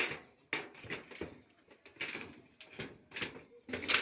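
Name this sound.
corrugated metal sheet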